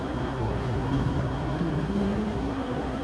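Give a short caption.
Street traffic noise with a motor vehicle engine running. The engine holds a steady pitch.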